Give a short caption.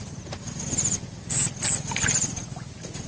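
Hands splashing and sloshing in shallow muddy water in irregular bursts while groping for fish by hand. Short high-pitched chirps repeat in the background.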